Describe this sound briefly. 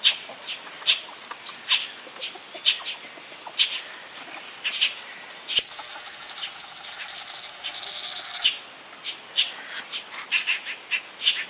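Chickens foraging in loose garden soil.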